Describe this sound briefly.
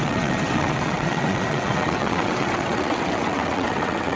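Rice combine harvester running at working speed while cutting and threshing: a steady engine drone under a dense mechanical rattle.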